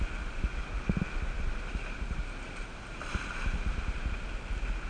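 Wind buffeting an action camera's microphone in a steady low rumble, with the sea washing against the rocks below.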